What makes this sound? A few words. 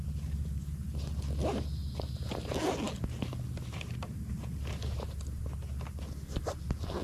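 footsteps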